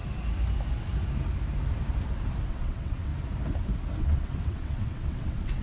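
Low, steady rumble of a car driving, engine and road noise heard from inside the cabin.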